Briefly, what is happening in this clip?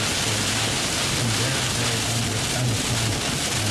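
Steady rain falling on a vehicle, heard from inside, with a low, uneven hum underneath.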